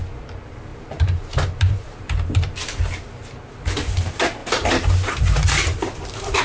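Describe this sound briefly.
Foil trading-card packs being handled and opened: a run of crinkles and sharp clicks, with dull knocks of hands and packs against the table.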